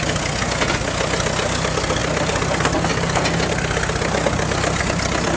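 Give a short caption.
1919 Fordson tractor's four-cylinder engine running steadily.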